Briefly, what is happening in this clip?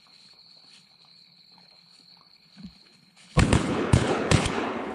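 A faint steady high whine over a low hum.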